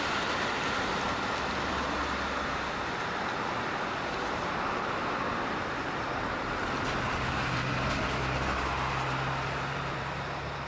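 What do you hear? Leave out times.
An electric commuter train passing at speed, with wheels rumbling and clattering on the rails.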